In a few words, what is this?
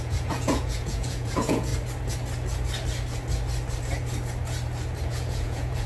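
sponge brush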